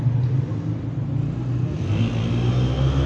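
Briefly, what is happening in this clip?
A motor engine runs with a steady low hum.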